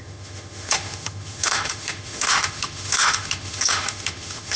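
Crosman 760 Pumpmaster air rifle being worked and readied to shoot: a series of about ten sharp plastic-and-metal clacks, roughly two a second, the last one the loudest.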